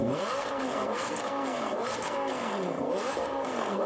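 Lamborghini Gallardo LP560-4's 5.2-litre V10 revved repeatedly while stationary through an Armytrix valvetronic exhaust with the valves open. The revs rise and fall in quick blips, about one a second.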